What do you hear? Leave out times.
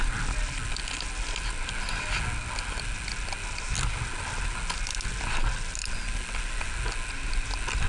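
A snowboard sliding and scraping over packed snow during a downhill run, with uneven low rumbling from wind buffeting an action camera's microphone.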